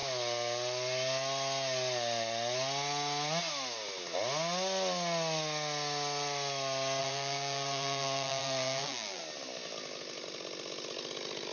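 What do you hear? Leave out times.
Stihl 034 AV two-stroke chainsaw cutting through a log, its engine note sagging and swinging under load.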